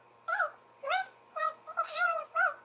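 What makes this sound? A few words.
vocal cries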